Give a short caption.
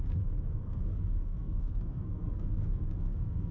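1994 Lexus ES300 being driven, its V6 engine and tyres giving a steady low rumble.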